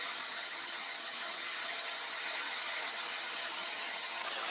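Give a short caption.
Bench-mounted motor spinning a brass wire cup brush as small rusty screws are held against it to clean them, a steady hissing scrub with a thin high whine.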